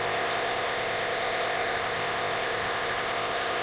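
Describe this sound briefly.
V8 engine of a 1980s Ford pickup with upright exhaust pipes, held at high revs as its wheels spin in deep mud, the pitch sagging and climbing back a few times.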